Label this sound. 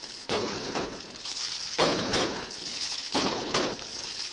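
fireworks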